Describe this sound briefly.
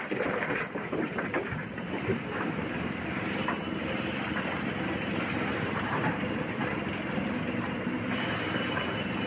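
Heavy diesel machinery running steadily while an excavator bucket tips rock and earth into a steel dump-truck body.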